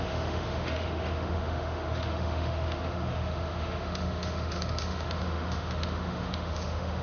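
Scattered light ticks of a small plastic bottle being batted and skidding across a concrete floor by a kitten's paws, over a steady low mechanical hum.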